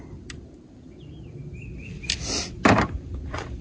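Handling of a small plastic expansion clip and screw: light clicks, with one sharp, loud click about three seconds in.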